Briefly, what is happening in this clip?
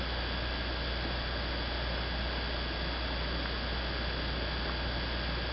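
Steady hiss with a low electrical hum from the camera's microphone; no distinct sound event.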